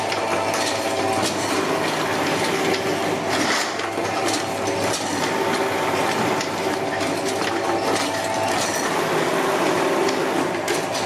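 Paper firework-tube machine running: a steady mechanical hum under a continuous, dense clatter of rapid knocks and clicks.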